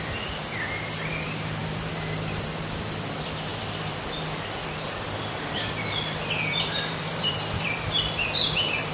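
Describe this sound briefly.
Woodland songbirds singing in several bouts of short, quick high notes over a steady low hum.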